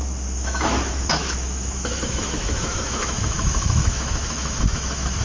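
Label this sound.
insects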